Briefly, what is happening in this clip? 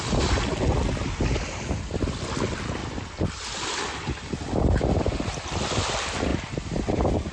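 Wind buffeting the microphone in uneven gusts.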